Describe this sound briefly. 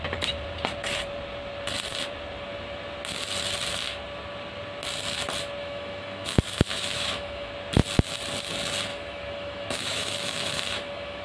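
Stick (arc) welding: the arc crackles and sizzles in irregular surges while a weld bead is laid.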